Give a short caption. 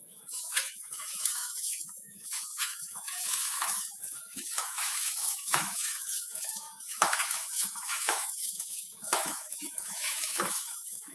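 Hands kneading a moist mashed beetroot, potato and breadcrumb mixture in a steel mixing bowl: a run of irregular soft squishing strokes.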